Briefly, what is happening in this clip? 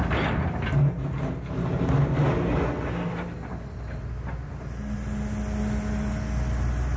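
Hitachi hydraulic excavator working broken asphalt and concrete, its diesel engine a steady low hum, with three bouts of clanking and scraping from the bucket on the rubble.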